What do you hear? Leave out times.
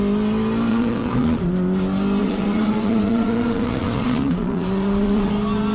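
Turbocharged engine of an engine-swapped Honda Brio at full throttle, heard from inside the cabin with the windows up. The engine note climbs steadily through the gears.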